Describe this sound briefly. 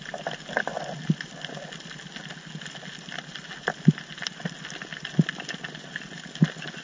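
Underwater reef ambience through a GoPro housing.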